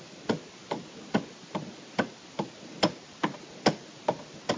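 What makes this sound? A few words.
clock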